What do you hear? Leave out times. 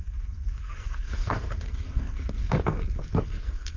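Irregular knocks and thumps.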